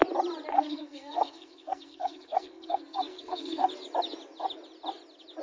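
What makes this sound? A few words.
chicken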